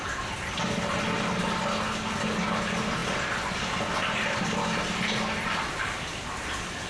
Beselich Niedertiefenbach, Grabenstr. - water in drain
place revisited, winter night, quiet village. this sound is one of the oldest i remember. or more precise, a few meters away, the sound of a beautiful little creek disappearing in a drain pipe.
her miserable body wastes away, wakeful with sorrows; leanness shrivels up her skin, and all her lovely features melt, as if dissolved upon the wafting winds—nothing remains except her bones and voice - her voice continues, in the wilderness; her bones have turned to stone. She lies concealed in the wild woods, nor is she ever seen on lonely mountain range; for, though we hear her calling in the hills, 'tis but a voice, a voice that lives, that lives among the hills.